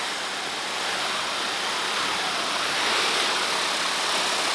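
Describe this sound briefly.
Pressure washer spraying through a Ryobi rotary surface cleaner pushed over wet concrete.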